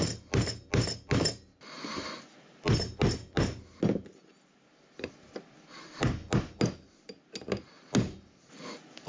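Brass hammer blows driving a ball bearing off a gear shaft, later struck through a brass punch: sharp knocks in quick groups, about five, a pause, three more, then scattered strikes.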